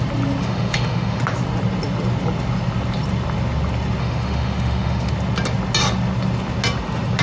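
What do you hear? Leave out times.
A metal spoon stirs shrimp simmering in coconut milk in a metal wok, clinking against the pan now and then.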